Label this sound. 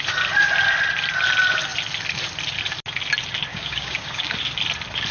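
knife chopping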